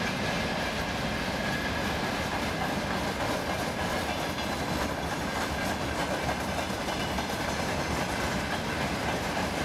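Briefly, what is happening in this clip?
Freight train wagons, mostly open gondolas, rolling past steadily, their wheels clattering on the rails. A faint, steady high whine runs over the rumble.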